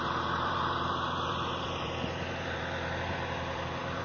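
Oliver tractor engine running at a steady, unchanging speed while picking corn, a continuous drone.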